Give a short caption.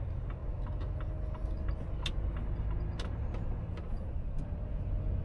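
Volvo FH truck's diesel engine and tyres on a wet road, heard from inside the cab as the truck accelerates, the engine note stepping with gear changes.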